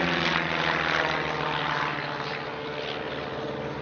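Piston engines and propellers of Pitts Special aerobatic biplanes in a vertical climb: a steady droning hum that fades over the first two seconds or so as the aircraft pull away.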